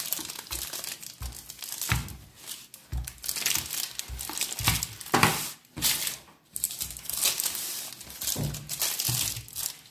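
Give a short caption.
A sheet of baking paper crinkling and rustling in irregular strokes as dough is pressed and rolled out on it with a plastic rolling pin.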